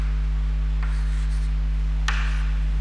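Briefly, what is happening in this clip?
Chalk writing and drawing on a chalkboard: short, irregular scratchy strokes and taps as numbers, letters and arrows are drawn, over a steady low electrical hum.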